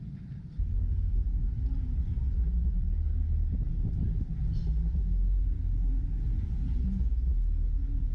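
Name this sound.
traffic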